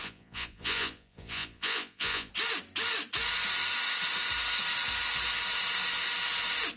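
Makita cordless drill boring a pilot hole through a car's steel door panel: a string of short trigger blips as the bit bites, then a steady run of about three and a half seconds that stops shortly before the end.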